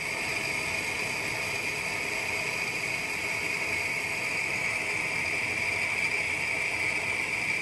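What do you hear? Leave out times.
Metal lathe boring out a cast iron sleeve with a CBN-insert boring bar.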